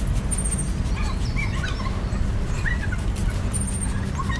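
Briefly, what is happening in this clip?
Short, faint hisses of a pump spray bottle misting stainless-steel cleaner, repeated many times, with small birds chirping: high falling whistles a few times.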